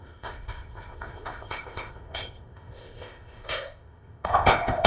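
A spoon clinking against a bowl in a run of light, ringing taps while an egg yolk, yogurt and oil glaze is mixed, then a louder clatter of dishes near the end.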